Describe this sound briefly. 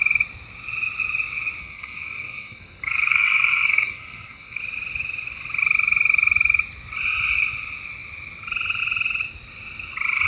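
A chorus of frogs calling from a pond.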